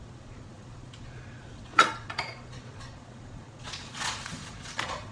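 Light handling sounds of a spatula on a plastic mixing bowl of brownie batter: one sharp tap about two seconds in, a softer tap just after, then a few faint scrapes. A faint steady hum lies under it all.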